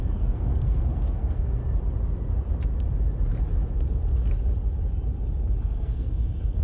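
Steady low rumble of a vehicle driving on a snow-covered road, heard from inside the cabin: engine and tyre noise, with a couple of faint ticks about two and a half seconds in.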